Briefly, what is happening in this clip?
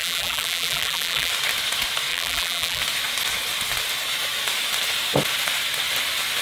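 Sliced zucchini and sweet peppers frying in oil in a pan.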